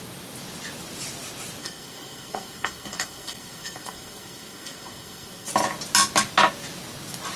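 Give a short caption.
Craft supplies handled and set down on a cutting mat.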